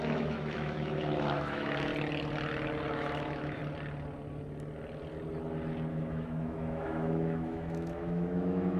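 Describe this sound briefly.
Piston engines and propellers of two Van's RV-7 and RV-8 aerobatic planes flying in close formation.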